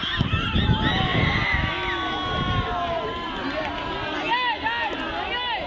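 Young spectators shouting and calling out, several high-pitched voices overlapping, with long drawn-out shouts in the first half and shorter calls later on.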